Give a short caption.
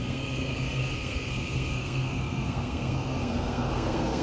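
Taiwan Railways electric multiple-unit train rolling slowly past along the platform: a steady hum from its motors and running gear, with a constant high whine above it.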